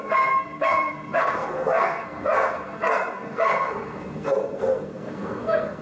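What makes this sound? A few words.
dog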